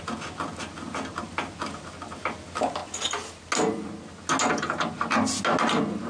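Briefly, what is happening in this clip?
Metal pilot and manifold tube fittings handled with a small wrench and threaded into a water heater's gas control valve: irregular light clicks, taps and scraping, busiest in two stretches.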